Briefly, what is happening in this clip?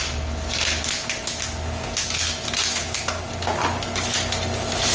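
Utensil clicking and scraping irregularly against a stainless steel pot as gelatin powder is stirred into hot soda.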